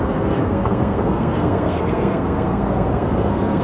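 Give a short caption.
Outdoor ambience: a steady low rumble with faint bird chirps.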